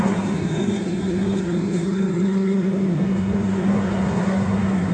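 Steady hum and whir of a trolleybus's onboard electrical equipment while it stands at a stop with its doors open, one constant low tone with a fainter overtone above it.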